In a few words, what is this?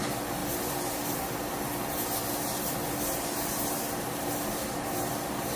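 dental air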